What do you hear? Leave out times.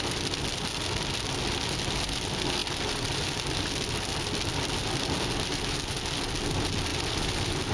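Heavy rain falling on a car's roof and windshield, heard from inside the moving car, with the steady hiss of tyres on the wet highway beneath it.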